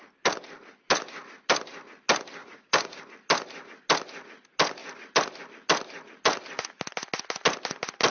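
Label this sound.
gunshot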